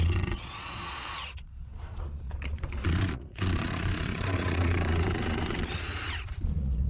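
A handheld power tool run in two bursts, the second about three seconds long, its motor whine winding up and then down each time, as it works on the bolts of a heavy steel skid plate.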